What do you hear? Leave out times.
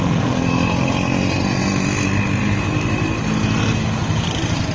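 Busy street traffic at close range: the engines of auto-rickshaws, motorcycles and a passenger van running and passing by in a steady, loud mix, with a few short high-pitched sounds on top now and then.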